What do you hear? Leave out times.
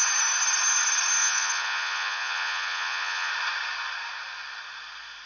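Märklin BR 150 H0 model locomotive's sound decoder playing electric-locomotive operating sounds through its small speaker: a hissy running noise with a thin high squeal.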